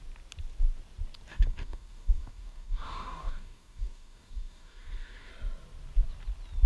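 A horse whinnies loudly about two and a half seconds in, with a fainter call a couple of seconds later. Low, regular footstep thumps run underneath, about two a second.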